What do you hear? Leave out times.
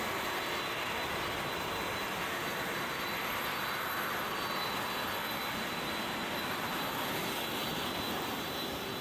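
Steady aircraft engine noise on an airport apron.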